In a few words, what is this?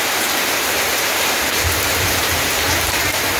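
rain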